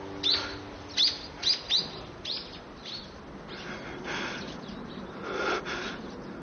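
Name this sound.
bird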